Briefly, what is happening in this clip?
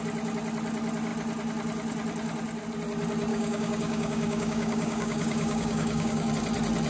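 Multi-needle, multi-head commercial embroidery machine stitching at speed: a fast, even needle rhythm over a steady motor hum.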